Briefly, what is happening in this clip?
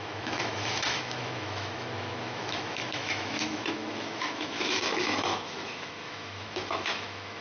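A cardboard box and a stack of paper-wrapped alcohol prep pad packets being handled.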